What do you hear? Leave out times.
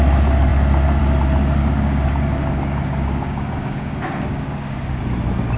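Heavy diesel engine of earthmoving machinery running steadily.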